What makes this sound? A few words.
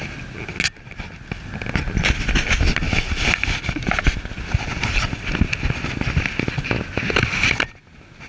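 wind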